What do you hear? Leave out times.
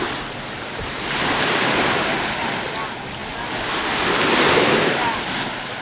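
Small lake waves breaking and washing up on a sand beach.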